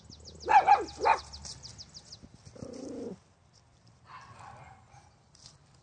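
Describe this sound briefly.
Pomeranian puppy barking.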